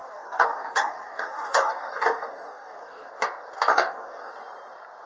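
Several sharp knocks and clicks at uneven intervals, in two clusters: one from about half a second to two seconds in, another around three to three and a half seconds in. One knock leaves a brief ring.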